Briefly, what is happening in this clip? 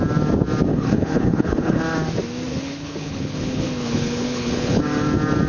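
Inside the cabin, a 2006 Mini Cooper S John Cooper Works' supercharged 1.6-litre four-cylinder runs hard in third gear under race load.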